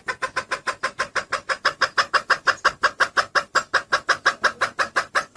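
Female red junglefowl giving a long, rapid run of clucks, about six a second, that stops abruptly near the end. This is the hen call used to lure male junglefowl.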